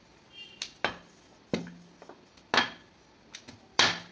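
Wooden rolling pin knocking on a glass tabletop as flatbread dough is rolled out. There are four sharp knocks about a second apart and a few lighter taps between them, each knock leaving a short low ring.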